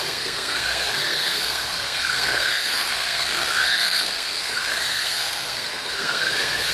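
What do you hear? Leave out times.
Pioneer slot cars, a '67 Camaro and a '68 Mustang, lapping the track, their small electric motors whining over a steady hiss.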